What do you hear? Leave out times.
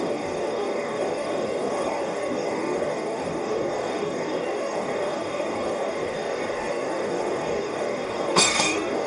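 Gas torch burning steadily into a small firebrick forge, an even rushing hiss that heats steel for the quench in heat treating.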